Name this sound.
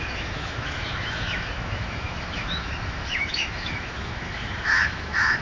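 crow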